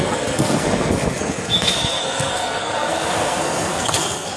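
A volleyball thudding on a sports-hall floor and a couple of short, high sneaker squeaks, over a steady echoing hall rumble.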